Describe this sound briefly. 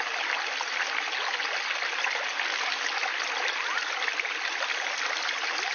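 Steady trickling and splashing of water running down the stone steps of a pondless garden waterfall into a shallow rocky stream.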